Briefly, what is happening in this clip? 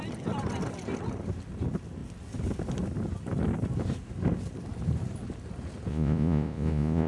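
Wind buffeting the microphone, a low uneven rumble that swells and fades.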